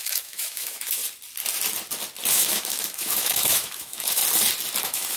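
Thin plastic bags crinkling and crackling in the hands as a small bag of diamond-painting drills is folded up and pushed back into its larger bag. The crinkling is irregular, and it gets louder and denser about two seconds in.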